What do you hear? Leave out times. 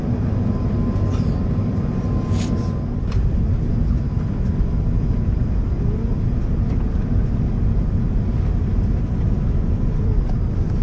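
Steady cabin noise inside an Airbus A380 descending on approach: a low rumble of airflow and its Engine Alliance GP7200 engines heard from a window seat over the wing, with a faint steady tone and a few light clicks.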